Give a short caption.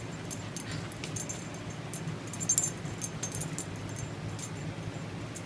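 Small dog's collar tags jingling in short, irregular clicks as it paws and digs at a blanket, over a steady low hum.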